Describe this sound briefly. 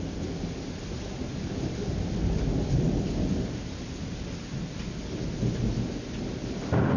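Thunder rumbling almost without a break over steady heavy rain.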